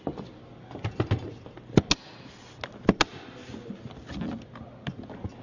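A series of sharp clicks and knocks, the loudest coming as two quick pairs about a second apart, over a faint steady low hum.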